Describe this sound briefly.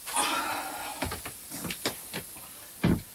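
Short clicks, knocks and rustles of hands at work.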